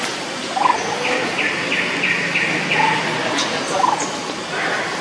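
Animal chirping: a run of about eight short, high notes repeated about three a second, with a few softer, lower short calls around it.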